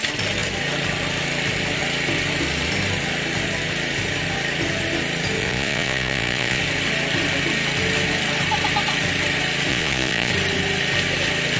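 Small engine of a well pump running steadily, with an even, unbroken chug.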